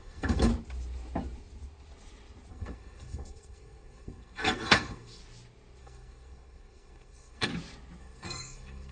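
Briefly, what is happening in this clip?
Metal hand tools clanking and knocking against a coilover shock absorber held in a bench vise.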